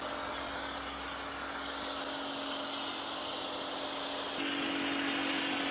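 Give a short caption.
Pressure washer running, a steady motor hum under the hiss of the water and foam spray.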